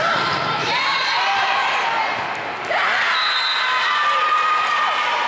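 A volleyball spiked at the net with a sharp hit right at the start, then sneakers squeaking on the gym floor while players and spectators shout, louder again about two and a half seconds in as the point is won.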